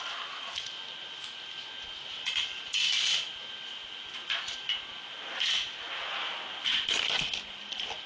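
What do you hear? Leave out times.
A Tech Deck fingerboard clacking on a wooden tabletop and a metal rail as it is flicked, landed and slid. The clicks and clatters come at irregular intervals, singly and in short bursts.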